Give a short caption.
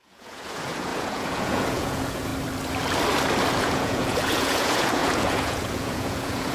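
Ocean surf.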